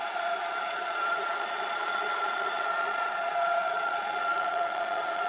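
Machinery running: a steady whine held on one pitch over a constant mechanical hum.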